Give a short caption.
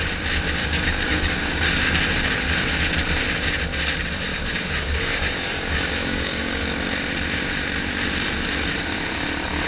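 Motorcycle engine running while riding in traffic, under a steady rush of wind and road noise on the helmet-mounted microphone. The engine pitch rises and falls a couple of times as the bike speeds up and eases off.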